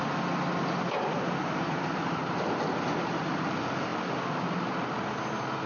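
Heavy truck engine running steadily while its crane lowers a large tree-trunk section into the truck bed. A single sharp, loud bang about a second in.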